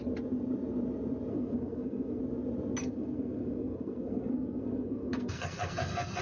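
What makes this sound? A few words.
power hammer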